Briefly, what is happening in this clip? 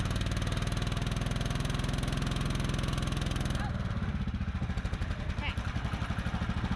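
Argo amphibious ATV engine running steadily under load as the vehicle works slowly along a rough trail.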